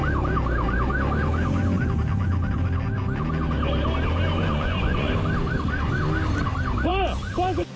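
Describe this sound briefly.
Police motorcycle siren on a fast warbling yelp, over the low rumble of the motorcycle's engine and wind during a pursuit.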